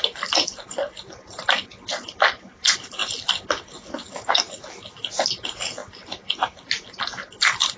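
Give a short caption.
Close-miked eating: biting into and chewing a curry-spiced chicken drumstick, heard as many sharp, irregular mouth clicks and bites.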